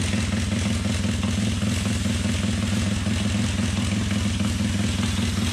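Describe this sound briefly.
Honda GL motorcycle's single-cylinder four-stroke engine idling steadily through a newly fitted aftermarket exhaust. It is being run to check the new exhaust for leaks, and the owner finds it does not leak.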